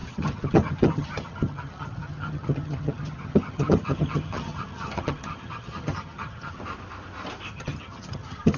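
A detector dog panting steadily, with scattered knocks and clicks of movement among the bus seats.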